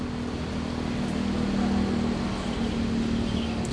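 A motor running steadily: a low hum with a steady drone that swells slightly toward the middle and eases again.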